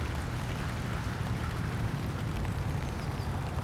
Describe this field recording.
High Street, In the car park two cars sit, with their engines running, I carry on into the park, Stand under my umbrella, a light sleet falling, Blackbirds chase, on the far side of the grass